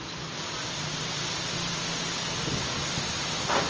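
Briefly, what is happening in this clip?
Strong gusty wind rushing through the leaves of large trees, a steady rustling roar that builds in loudness.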